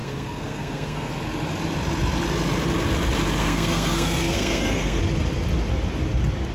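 An SUV driving past close by: engine hum and tyre noise grow louder to a peak about three and a half seconds in, then ease off.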